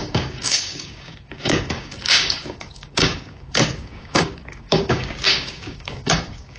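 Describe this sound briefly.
Hands pressing and poking a thick, glossy slime spread flat on a table, each press giving a sharp sticky pop or click.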